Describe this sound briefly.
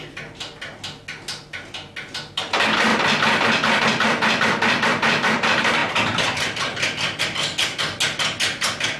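An ensemble drumming fast, even rhythms with sticks on wooden school desks.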